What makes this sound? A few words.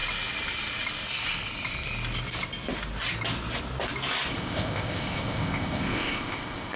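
air chuck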